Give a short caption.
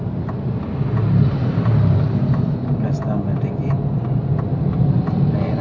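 Steady low engine and road hum inside an automatic car's cabin while it drives along a town street, with faint voices at times.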